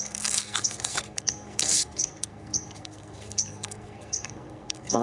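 Hands breaking a chocolate egg shell and handling the plastic toy capsule inside: short crackles and clicks. A bird chirps again and again in the background, and a brief hummed voice sounds near the end.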